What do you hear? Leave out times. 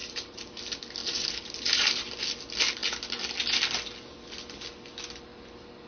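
A Topps Finest baseball card pack being torn open.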